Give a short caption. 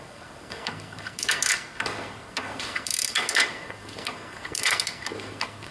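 Ratchet wrench clicking in short, uneven runs as the camshaft bearing cap bolts on a BMW M52 cylinder head are tightened to 15 Nm.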